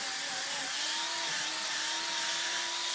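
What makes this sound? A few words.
power sander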